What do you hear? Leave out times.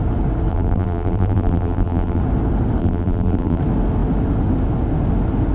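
Motorcycle engine running steadily at cruising speed, mixed with the rush of wind over the bike-mounted microphone.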